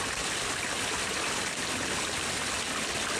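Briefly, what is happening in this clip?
Several water jets from carved stone dragon-head spouts pouring and splashing steadily into a lily pond.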